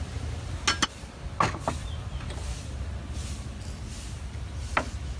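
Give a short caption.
A wooden spoon knocking against a bowl while stirring minced pork filling: a few sharp knocks.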